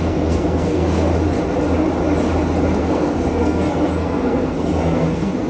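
Interior running noise of a Berlin U-Bahn HK-type small-profile metro car in motion: a steady low hum over the continuous rumble of wheels on rails.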